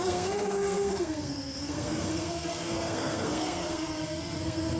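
DJI Mini 2 drone's propellers buzzing in flight, with a steady pitch that rises slightly, drops about a second in as the drone moves, then holds steady.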